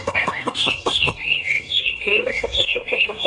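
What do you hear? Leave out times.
Chinese hwamei singing: long fast runs of repeated low notes, with loud, varied whistled phrases that slide up and down above them.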